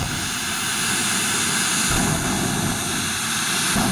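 Jet engine of a jet-powered pickup truck running at the start line: a loud, steady rushing noise with a high hiss, and a short pop about four seconds in.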